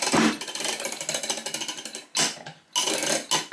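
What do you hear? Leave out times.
Homemade plywood clock mainspring winder being hand-cranked, clicking rapidly in long runs with short breaks as the mainspring is wound into the spring holder.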